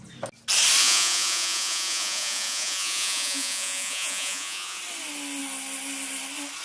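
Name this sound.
trim router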